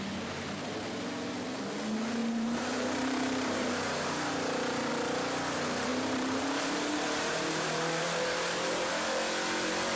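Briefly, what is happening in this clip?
347 cubic-inch stroker small-block Ford V8 running on an engine dyno.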